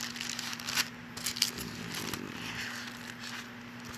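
Irregular rustling and crackling with scattered sharp clicks, over a steady low electrical hum.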